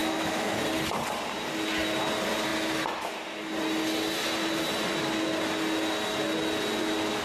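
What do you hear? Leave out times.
Steady machinery drone: an even hiss with a low steady hum under it, broken by a few sharp knocks and clicks.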